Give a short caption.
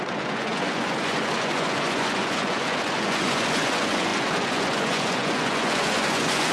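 Heavy wind buffeting the handlebar-mounted camera's microphone as the electric bike accelerates past 30 mph.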